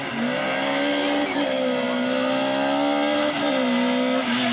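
Peugeot 106 S16 rally car's 1.6-litre 16-valve four-cylinder engine held at high revs as it climbs toward the hairpin, the pitch dipping briefly about three times at gear changes and falling near the end as it slows for the corner.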